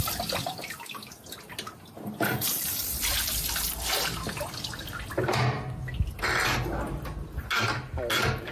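A boat's outdoor shower head spraying a stream of water that splashes into the harbour water. In the second half come several sharp knocks and rattles as the shower head and hose are handled and stowed.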